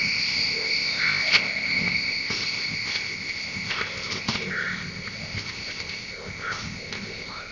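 Insects keeping up a steady high-pitched drone, with scattered clicks and rustles of leaves being brushed and handled.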